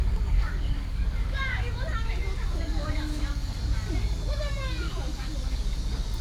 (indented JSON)
{
  "title": "頭城鎮運動公園, Yilan County - Child",
  "date": "2014-07-07 15:37:00",
  "description": "In Sports Park, Birdsong, Very hot weather",
  "latitude": "24.86",
  "longitude": "121.82",
  "altitude": "9",
  "timezone": "Asia/Taipei"
}